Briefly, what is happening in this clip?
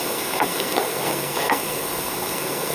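A few faint clicks and light crinkles from fingers handling a clear plastic bag of model-kit parts.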